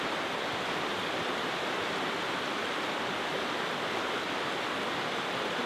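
Steady rushing of a river's open water flowing over and between rocks.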